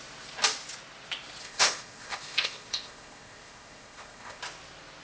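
Six short, sharp handling noises, clicks and brief scuffs, in the first three seconds, as a drill-mounted polishing pad and rubbing compound are handled. The drill is not running.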